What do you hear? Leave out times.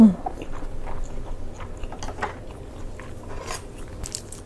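Close-up eating sounds of a person biting and chewing kimchi bibimbap and jjapaghetti.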